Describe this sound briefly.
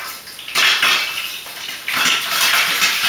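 Popcorn kernels popping in a covered metal pot on the stove, the kernels pinging off the lid and sides.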